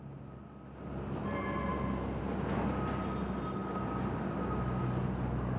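Riding a motorcycle in city traffic: steady engine and road noise that grows louder about half a second in, with a low hum and faint thin whining tones over it.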